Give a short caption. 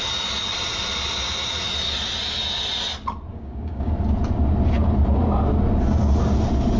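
Brazing torch flame running loud and steady, a hiss with a strong high edge, as it heats the joint of a new expansion valve on a copper refrigerant liquid line.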